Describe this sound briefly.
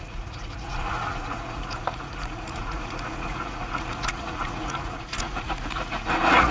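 Dishwasher washing, heard from inside the tub: a low pump hum under water spraying against the dishes, racks and steel walls.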